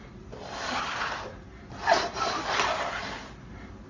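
Small upturned cups being slid and shuffled across a hardwood floor, two stretches of soft scraping, the first about half a second in and the second from about two seconds in until near the end.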